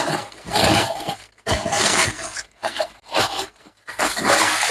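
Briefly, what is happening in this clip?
Aluminium foil crinkling and crackling in repeated bursts as it is folded and wrapped by hand, with short silent gaps between handlings.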